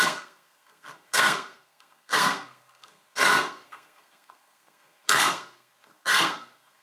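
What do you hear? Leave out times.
A hand file rasping across the steel teeth of an old Sorby dovetail saw held in a wooden saw vice, resharpening the teeth. Three longer strokes come first.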